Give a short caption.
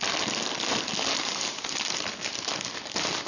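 Plastic courier mailer bag and its packing tape crinkling and crackling irregularly as hands handle it and pull it open.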